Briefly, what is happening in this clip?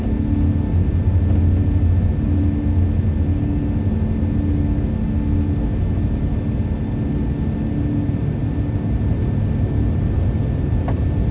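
Airliner turbofan engines at takeoff power: a loud, steady low rumble with a steady whine above it.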